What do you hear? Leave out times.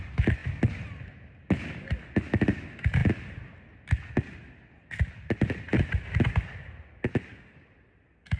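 Ground-fired consumer fireworks going off.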